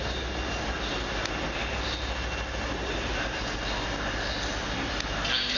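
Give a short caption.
Class 57 diesel locomotive and its coaches rolling past.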